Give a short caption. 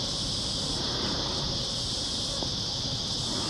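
Cicadas calling in a steady, unbroken high-pitched drone.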